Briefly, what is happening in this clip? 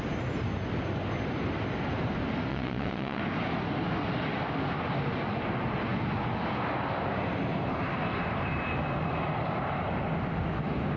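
Airbus A330 jet engines on its take-off run: a steady, loud rushing roar.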